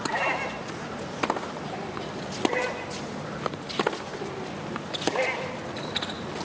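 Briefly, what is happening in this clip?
Tennis rally on a hard court: about eight sharp racket strikes and ball bounces, with a short grunt from a player on some of the shots.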